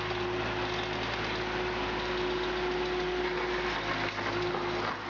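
Engine of a small wheeled stand-on skid steer loader running steadily under load as the loader drives and pushes dirt, with a steady whine over the engine note. The sound dips briefly near the end.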